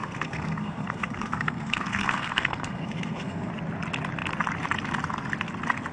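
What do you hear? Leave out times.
Two white domestic ducks dabbling their bills in the soft flesh of a hollowed half watermelon.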